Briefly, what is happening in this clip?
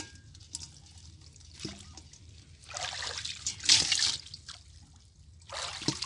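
Water dripping and splashing in irregular short bursts as small fish are picked by hand from a wet bamboo-framed fishing net and dropped into a pot of water, with a few sharp clicks in between.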